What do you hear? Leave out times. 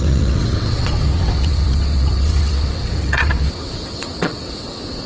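Kitchen knife cutting through an onion onto a wooden cutting board.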